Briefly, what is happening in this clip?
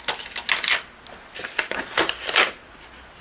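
Paper and stencil being handled on a craft mat.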